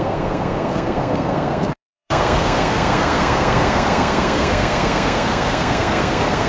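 A steady, even rushing noise, broken by a split second of silence about two seconds in.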